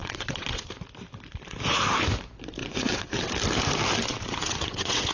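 Crinkly plastic ramen and snack wrappers rustling as packets are shuffled around inside a cardboard box, loudest about one and a half seconds in with a dull bump.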